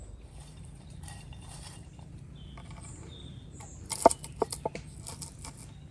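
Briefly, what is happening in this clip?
Shelled walnuts being crushed and ground with a hand-held stone on a wooden board.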